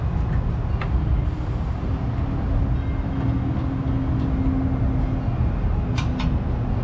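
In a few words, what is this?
power tool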